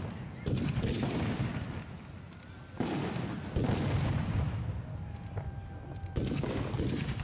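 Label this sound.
fireworks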